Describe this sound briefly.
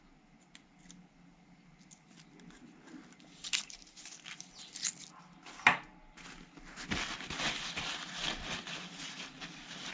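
Scattered small metal clicks and taps as a spark plug and the steel blades of a feeler gauge are handled.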